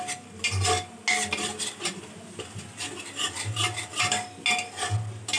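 A ladle scraping and stirring onion-tomato masala around the bottom of an aluminium pressure cooker in irregular strokes, with a few light knocks against the pot, as the masala is fried down (bhuna).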